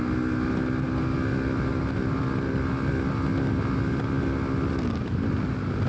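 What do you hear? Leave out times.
Bajaj Pulsar NS200 motorcycle engine under way.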